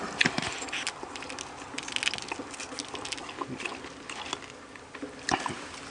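Small scattered clicks and short rustles of eating: seasoning shaken from a glass jar over a plate of fried trout, then wooden chopsticks tapping and picking at the fish on a paper plate.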